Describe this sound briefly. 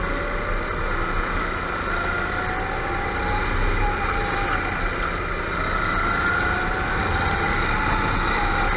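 Go-kart engines running on a track, their pitch rising and falling as the karts speed up and slow down, with several engines overlapping.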